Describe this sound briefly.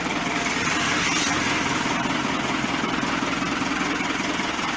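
A new Ford 5880 tractor's diesel engine idling steadily.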